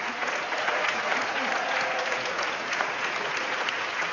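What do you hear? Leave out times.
Audience applauding steadily, with scattered voices heard over the clapping.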